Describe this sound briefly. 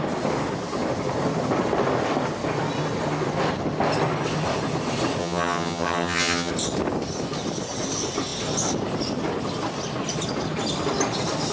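Electric tram running along street track, heard from aboard the open car.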